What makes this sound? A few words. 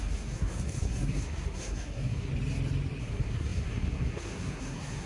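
engine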